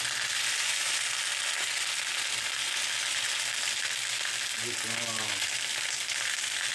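Bratwursts frying in a skillet: a steady sizzle, slightly louder in the first second or so.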